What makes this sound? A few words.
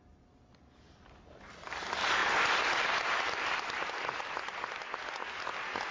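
audience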